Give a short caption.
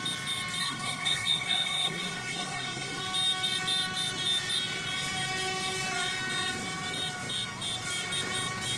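Street crowd on motorbikes celebrating, with many horns and toy trumpets sounding continuously over the running motorbike engines and crowd noise.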